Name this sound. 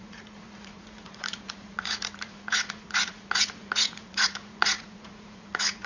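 screwdriver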